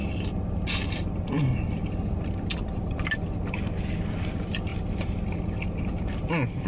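Close-up eating sounds of a seafood boil: chewing with wet mouth clicks and smacks, and the plastic boil bag crinkling, over a steady low hum inside the car. There is a short "mm" about one and a half seconds in, and several quick hummed "mm" sounds near the end.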